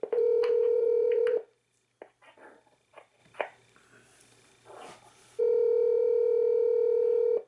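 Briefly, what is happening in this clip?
Telephone ringback tone heard over the phone line.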